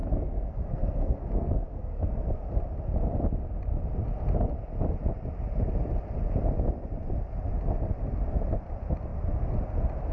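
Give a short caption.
Wind buffeting the microphone over steady road and drivetrain noise from a flatbed tow truck driving on a highway.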